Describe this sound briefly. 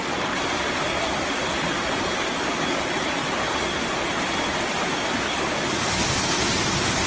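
Rushing water of a rocky mountain stream and Hiji Falls, a steady hiss.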